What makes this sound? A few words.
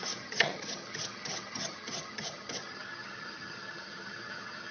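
rubbing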